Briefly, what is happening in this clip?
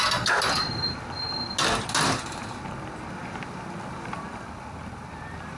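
A bicycle rolling along a narrow concrete alley: steady low rumble of tyres on the path.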